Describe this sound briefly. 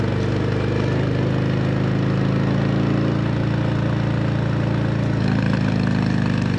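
Harley-Davidson CVO Road Glide ST's Milwaukee-Eight V-twin running through a Screaming Eagle exhaust.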